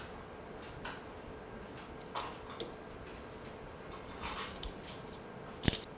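Small scattered clicks and light scrapes of an iPhone logic board and display being handled and fitted into a metal iSocket board-test fixture, with one sharper click near the end.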